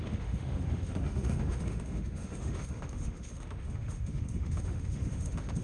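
Footsteps on the wooden planks of a boardwalk pier, over a steady low rumble of wind on the microphone.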